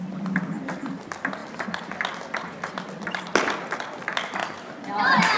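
A table tennis rally heard faintly: the ball clicking sharply off the rackets and the table again and again. About four and a half seconds in, the crowd swells into cheering and clapping as the point ends.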